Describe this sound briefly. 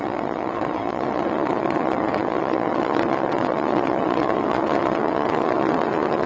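In-cabin road noise of a Suzuki Alto (HA36S) with a 660 cc naturally aspirated engine and CVT, cruising at expressway speed.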